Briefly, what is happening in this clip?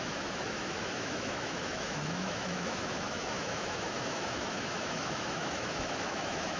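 Rocky mountain stream rushing over stones: a steady, even rush of water.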